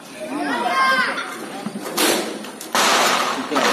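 Men shouting, then a bull ramming into metal: a short crash about two seconds in and a louder bang with a rattling tail just before three seconds.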